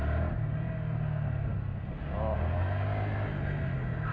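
Honda Grom's small single-cylinder engine revving under load. The revs sag about two seconds in, then climb again.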